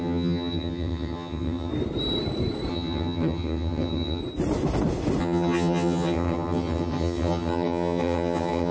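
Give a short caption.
Passenger train running on the rails, with the rumble and clatter of its wheels.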